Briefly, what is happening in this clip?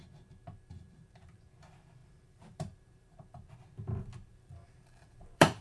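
Scattered small clicks and taps of a prying tool working around the snapped-in plastic housing of a Matterport Pro 3 camera.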